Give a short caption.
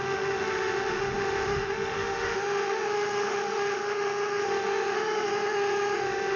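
FPV quadcopter's electric motors and propellers whining steadily, the pitch dipping and rising again a few times as the throttle changes.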